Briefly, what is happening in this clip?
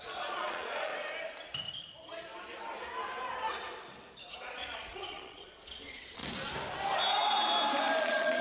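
Volleyball rally in an indoor arena: sharp hand-on-ball smacks of the serve, passes and attack echo in the hall among crowd voices.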